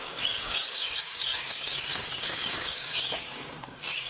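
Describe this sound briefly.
Electric motor and gears of a Tamiya TA01 radio-controlled drift car whining high-pitched as it drives around.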